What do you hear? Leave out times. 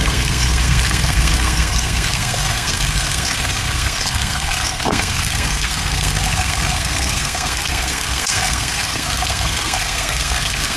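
River water running steadily over stones, with a few short sharp clicks or knocks close by.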